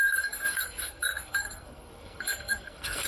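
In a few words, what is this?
dog bell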